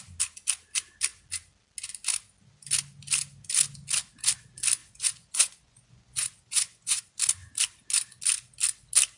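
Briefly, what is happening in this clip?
3D-printed plastic mechanical counter clicking as it is turned by hand.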